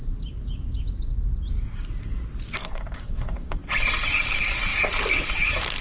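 Outdoor lakeside ambience: a steady high insect buzz with a few bird chirps over it. About three and a half seconds in, it changes abruptly to a louder, even hiss.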